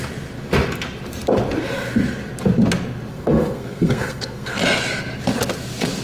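Footsteps and knocks on a carpeted wooden stage platform as a person walks over and sits down: about ten uneven thumps, the loudest about three seconds in, ending with a short breathy sound.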